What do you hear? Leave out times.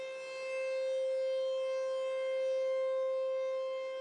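ASC T-128 rotating mechanical siren sounding its steady single-tone alert during a full three-minute test. The pitch holds level while the loudness swells and dips as the horn turns.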